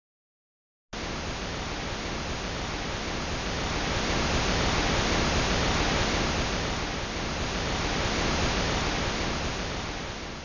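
A steady rushing hiss like static, starting abruptly about a second in after dead silence and fading out near the end.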